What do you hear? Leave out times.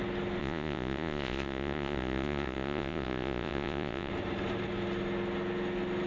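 Car engine and road noise inside a moving car's cabin: a steady engine note over tyre rumble, changing pitch a few times.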